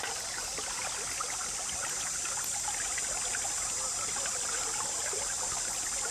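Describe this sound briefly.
Shallow stream flowing and trickling steadily, with a few sharp knocks as fish are washed by hand in an aluminium bowl of water. A steady high hiss runs over it.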